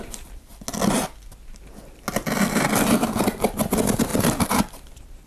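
Box cutter blade slitting a cardboard box open along its seam: a scratchy, crackling run of cutting lasting about two and a half seconds, starting a little after two seconds in. Before it, two short rustles of hands handling the cardboard.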